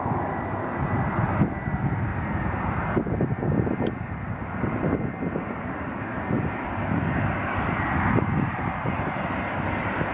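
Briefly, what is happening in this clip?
Airbus A319-112 airliner's CFM56 turbofan engines on final approach, a jet rush with a thin steady whine that grows steadily louder as the plane comes in to land.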